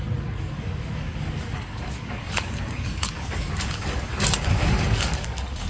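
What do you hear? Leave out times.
Low rumble of wind on the microphone.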